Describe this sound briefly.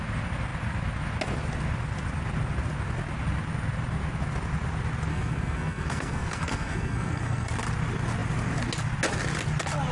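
Skateboard wheels rolling on concrete with a steady low rumble, broken by sharp clacks of the board striking the ground.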